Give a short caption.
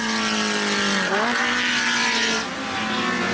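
Historic sports-racing cars passing one after another on a wet circuit, engines rising and falling in pitch as each accelerates and goes by, over a hiss of spray from the tyres.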